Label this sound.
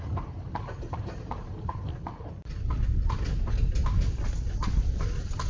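horse hooves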